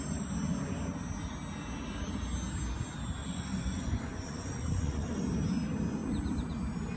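Motors of several radio-controlled combat model planes whining overhead, a few high, thin tones that drift slightly in pitch as the planes turn, over a low steady rumble.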